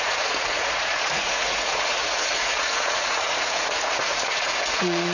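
Oxtail sizzling in hot fat as it browns in a Dutch oven: a steady frying hiss, with a few light clicks and taps.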